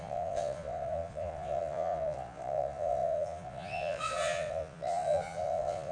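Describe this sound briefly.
Caged male spotted doves cooing almost without pause, a dense run of short, repeated low coos as two birds challenge each other in a cooing duel.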